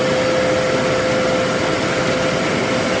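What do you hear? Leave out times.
Steady industrial drone beside an open forging furnace: an even rushing noise with a steady hum that does not change.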